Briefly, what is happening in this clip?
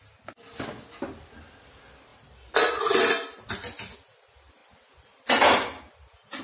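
Metal cookware clattering.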